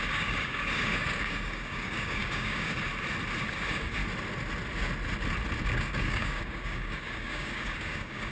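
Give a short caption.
Strong wind blowing across the camera microphone, a steady rumbling noise.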